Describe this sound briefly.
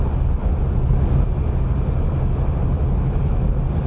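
Cabin noise of an MTR East Rail Line R-train running at about 110 km/h.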